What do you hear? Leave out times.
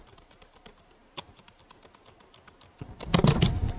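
Keystrokes on a small wireless Logitech keyboard, heard through a dynamic microphone with noise suppression on, which keeps them faint.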